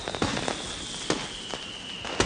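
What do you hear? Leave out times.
Fireworks display: a continuous rapid run of bangs and crackling from aerial shells bursting, with three whistles that fall in pitch.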